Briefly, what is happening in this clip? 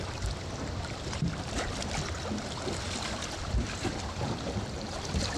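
River water lapping against the side of a small boat, with wind on the microphone and a few sharp knocks.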